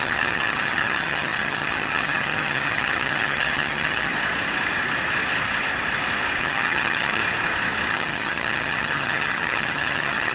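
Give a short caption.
Diesel railcars idling in a station. Close to a KiHa 40-series railcar's cab, its original JNR-era DMF15HSA diesel engine gives a loud, low idle.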